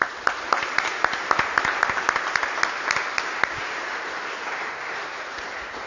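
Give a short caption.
A congregation applauding.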